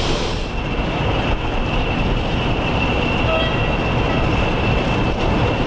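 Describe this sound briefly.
Diesel locomotive horns sounding in several short blasts over the heavy, continuous running of locomotive engines and trains on the rails.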